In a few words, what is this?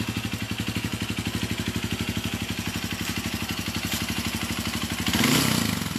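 motorcycle engine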